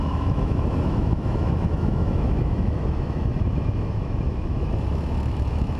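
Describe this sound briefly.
Yamaha XT500's single-cylinder four-stroke engine under way.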